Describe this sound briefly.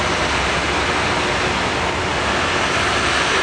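Steady roar of city traffic.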